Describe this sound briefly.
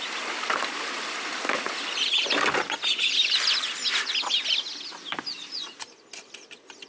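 A flock of ducklings and chicks peeping continuously, with a hen clucking in short calls now and then.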